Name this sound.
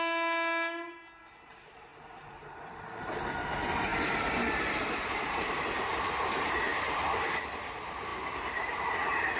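train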